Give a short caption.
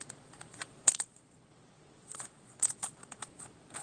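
Foil trading cards being handled by hand: a scattering of small clicks and taps as the cards are slid, flicked and turned.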